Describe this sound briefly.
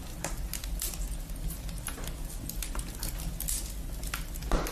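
Wood fire in a fireplace crackling.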